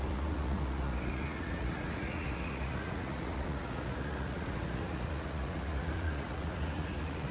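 Steady low rumble of city traffic, with no clear single event standing out.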